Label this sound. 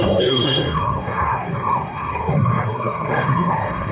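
siren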